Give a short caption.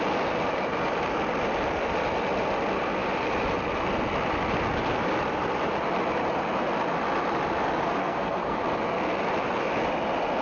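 Moped engine running steadily as it rides along a street, mixed with heavy wind noise rumbling on the microphone.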